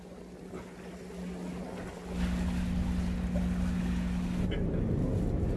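Boat engine running with a steady low hum, growing clearly louder about two seconds in.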